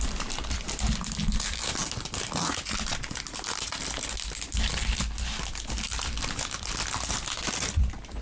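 Foil wrapper of a Yu-Gi-Oh booster pack crinkling and tearing as it is ripped open by hand, a dense irregular crackle that dies down about seven and a half seconds in.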